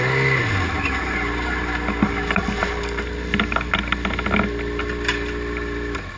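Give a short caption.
Snowmobile engine running at low speed.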